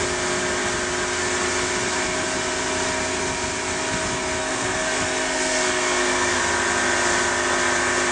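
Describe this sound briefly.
Motorboat engine running steadily under load while towing, with wind and rushing water.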